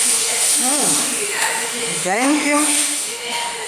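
A woman's wordless 'hmm' hums of enjoyment while tasting food. Her voice slides down in pitch about a second in and rises again a little after two seconds.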